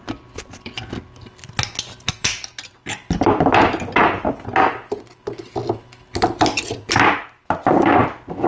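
Tin snips cutting the nickel connecting strip between A123 26650 lithium iron phosphate cells: a string of short, sharp snips, then louder scraping and knocking as the freed cells are handled on a wooden board.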